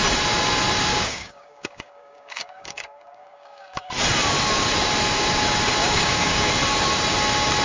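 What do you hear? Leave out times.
Jigsaw mounted under a homemade dust- and noise-enclosing table, running in three bursts as wood is fed into the blade.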